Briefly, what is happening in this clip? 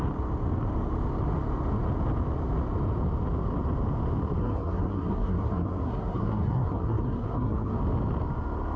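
CFMOTO CForce 600 ATV's single-cylinder engine running at a steady cruising speed, with tyres on gravel and wind noise on the microphone.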